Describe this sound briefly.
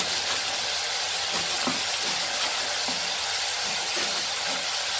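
Sliced onion, tomato and green chillies frying in oil in a kadai.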